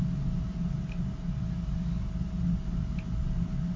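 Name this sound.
background noise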